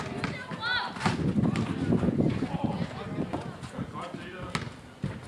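A basketball bouncing on a paved outdoor court, several sharp bounces, among players' voices. One player gives a short call about half a second in.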